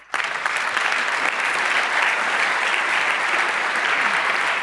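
A large audience applauding. It starts suddenly about a third of a second in and then goes on steadily.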